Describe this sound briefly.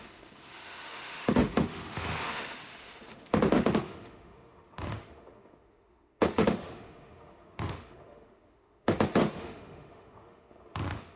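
I-Legal 'Proud Mary' 134-shot consumer fireworks cake firing.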